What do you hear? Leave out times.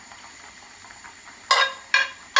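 A metal spoon moving fried mushrooms out of a non-stick frying pan onto a plate, with faint light scrapes.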